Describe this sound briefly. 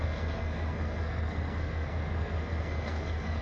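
Canadian-built single-cab diesel-electric locomotive idling at a standstill: a loud, steady low engine rumble, with faint light clicks now and then.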